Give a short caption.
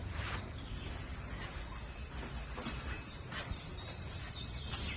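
Steady high-pitched insect chorus, with a few light taps.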